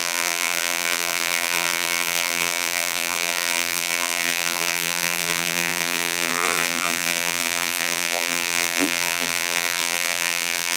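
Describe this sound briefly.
Water trickling steadily into a koi pond, a constant running-water sound.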